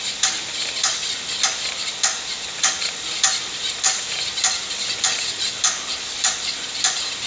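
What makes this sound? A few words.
floppy disk drive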